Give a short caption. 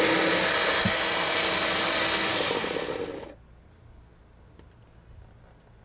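Windmere mini food chopper motor running steadily as its blade whips raw eggs into a froth.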